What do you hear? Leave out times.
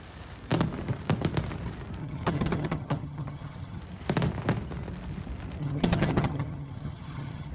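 Aerial fireworks display.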